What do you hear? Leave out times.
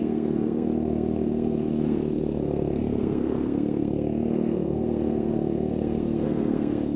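Off-road vehicle engine running steadily under way, heard from on board.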